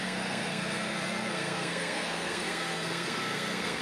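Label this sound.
tractor engine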